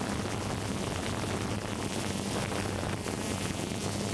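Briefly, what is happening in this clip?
Camera drone's motors and propellers humming steadily, with wind rushing over the on-board microphone.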